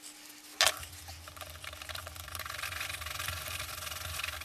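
A sharp knock about a second in, then a stick scraping steadily round on sandpaper as two-part epoxy is mixed on it.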